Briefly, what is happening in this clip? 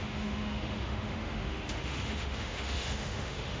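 Steady road traffic noise: a continuous rumble of passing vehicles.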